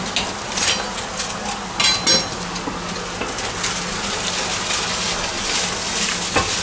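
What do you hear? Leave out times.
Carving knife cutting through the crisp crackling of a pork roast on a wooden board.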